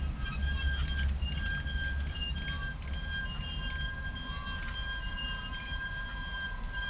Gleisdreieck, Kreuzberg, Berlin - wind wheels, city soundscape
park behind technical museum, Berlin. ensemble of squeaking wind wheels in the trees, sound of passing-by trains, distant city sounds
(Sony PCM D50, DIY Primo EM172 array)